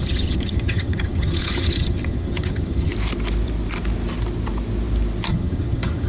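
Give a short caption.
Hands stretching and squishing glossy slime: irregular sticky clicks and crackles.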